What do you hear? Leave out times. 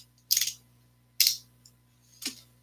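Small objects being handled on a table.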